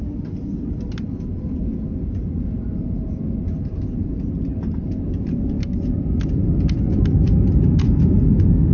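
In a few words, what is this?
airliner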